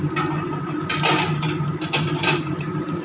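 Vegetables simmering in a little water in a kadai, bubbling and popping under a layer of freshly added chopped spinach, with a few sharp pops, the loudest about a second in. A steady low hum runs underneath.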